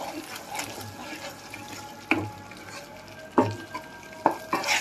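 Wooden spatula stirring and scraping thick masala paste around a kadai as it fries with spices, with a faint sizzle underneath. A few sharper scrapes of the spatula against the pan stand out, about two, three and a half and four and a half seconds in.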